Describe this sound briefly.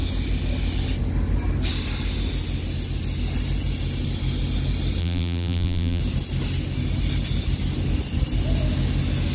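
Compressed-air spray gun with a gravity-feed cup hissing steadily as it sprays paint.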